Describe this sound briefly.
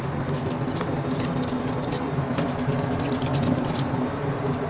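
Steady mechanical hum of a commercial kitchen.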